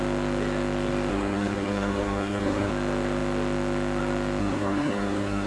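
A steady, unchanging hum of several fixed tones over a constant hiss.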